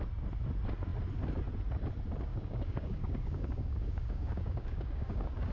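Wind buffeting the camera microphone on a moving Honda Gold Wing motorcycle: a loud, steady, low rumble of rushing air that flutters unevenly.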